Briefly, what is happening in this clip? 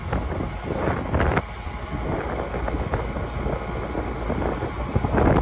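Compact track loader's diesel engine running under load as its bucket pushes soil to backfill a hole, with heavy wind buffeting the microphone.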